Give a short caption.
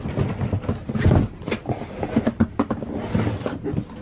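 A cardboard shipping box being opened and handled: scraping, rustling and knocks of the cardboard, with a few louder thumps as the box is tipped and the shoebox inside is slid out.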